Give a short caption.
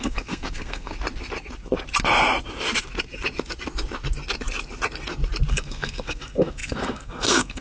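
Close-miked eating sounds: crunchy bites and wet chewing of fried food and noodles, many short sharp crunches with a few longer, louder bursts.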